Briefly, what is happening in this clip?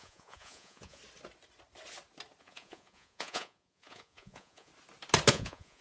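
VHS tapes and their plastic cases being handled: irregular clacks and knocks with rustling between them.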